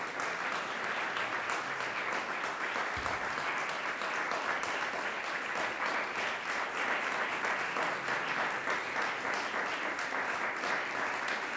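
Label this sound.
applause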